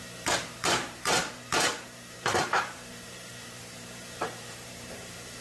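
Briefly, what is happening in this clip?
Hammer striking bent engine pushrods laid across a wooden block to straighten them.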